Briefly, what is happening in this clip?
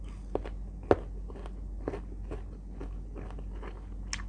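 Close-miked crisp crunching bites and chewing of firm unripe green mango slices, sharp crunches at irregular intervals.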